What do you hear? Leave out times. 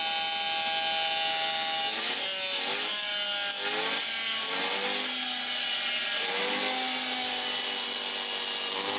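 Bare vacuum cleaner motor running at high speed, fed through a variac and step-up transformer at well over its rated voltage, straight to the brushes.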